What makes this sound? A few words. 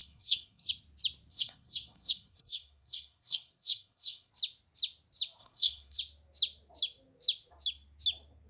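chick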